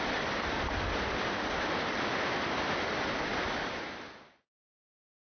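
Steady wind rushing through low mountain shrubs and grass, with a single small tick about half a second in. The sound fades out to silence about four seconds in.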